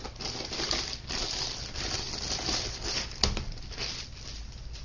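Clear plastic wrapping crinkling as it is pulled off a rolled diamond painting canvas, with a sharp click about three and a half seconds in.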